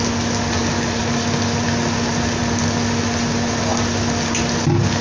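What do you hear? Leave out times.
Chopped onions sizzling steadily in hot oil in a cooking pot.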